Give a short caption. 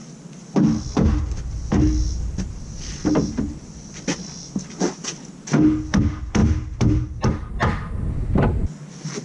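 Wooden shelf boards knocking and clattering against the wooden frame of a display-shelf tower as they are fitted snugly onto its crosspieces: irregular wood-on-wood knocks in clusters.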